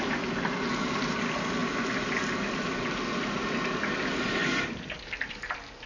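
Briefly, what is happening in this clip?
A whole snapper deep-frying in a wok of hot oil.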